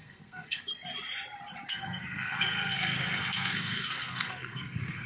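Parakeet climbing its wire cage, beak and claws clinking against the metal bars in scattered clicks, the sharpest about two seconds in. A low steady hum runs underneath through the second half.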